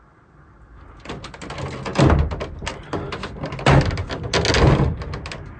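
Plastic front panel of a Panasonic CS-22NFB wall-mounted air conditioner being handled and lifted open. Starting about a second in there is a run of clicks and rattles, with two sharp knocks about two and four seconds in and a cluster of knocks near the end.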